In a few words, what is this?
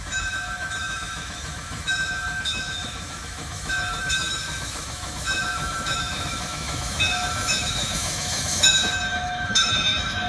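steam locomotive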